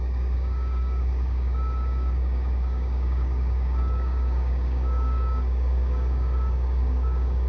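New Holland TX68 combine's diesel engine running with a steady low drone while it backs up, pushing its header trailer, with a reverse alarm beeping faintly on and off.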